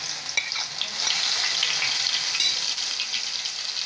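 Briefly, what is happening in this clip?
Spice paste sizzling as it fries in hot oil in a metal karahi, stirred with a spoon.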